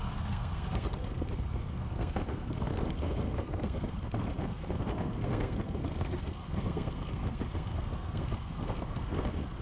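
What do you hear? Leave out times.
Wind buffeting a bike-mounted camera's microphone at race speed: a steady loud rush, with a thin steady whine and a few sharp clicks.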